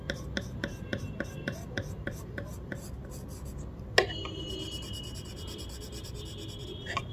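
Graphite pencil scratching on paper in quick, even shading strokes, about three or four a second, for the first three seconds. A single sharp tap about four seconds in is the loudest sound, followed by fainter, lighter strokes.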